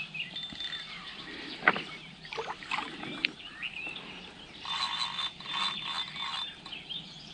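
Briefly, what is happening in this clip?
Small birds chirping and twittering.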